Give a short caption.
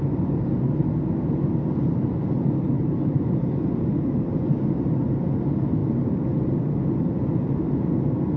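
Steady cabin noise of a Boeing 737 in flight, heard from a window seat beside the engine: an even, deep jet-engine drone mixed with rushing air that holds unchanged throughout.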